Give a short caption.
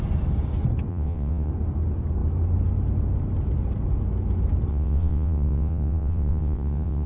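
Road vehicle driving at steady speed, heard from inside the cab: a continuous low engine and road drone.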